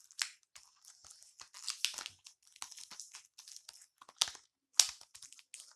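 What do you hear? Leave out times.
A mailed package being torn open and handled by hand: irregular crinkling and tearing of packaging in bursts.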